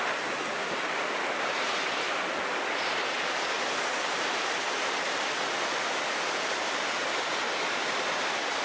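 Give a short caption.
Creek water running below the bridge: a steady, even rush of flowing water.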